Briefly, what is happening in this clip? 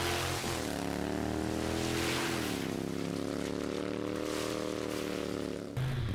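Motorcycle engine revving hard as the bike accelerates away. Its pitch climbs.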